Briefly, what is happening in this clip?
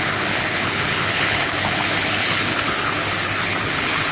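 Several Märklin H0 model trains running together on stamped-metal M-track: a steady rattling rumble of metal wheels on the rails.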